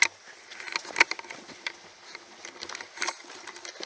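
Footsteps crunching on a stony, gravelly path: irregular crunches, a few of them louder.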